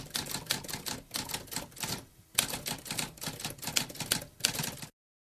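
Typewriter typing: a fast run of key strikes with a brief pause about halfway through, stopping abruptly a little after four and a half seconds in.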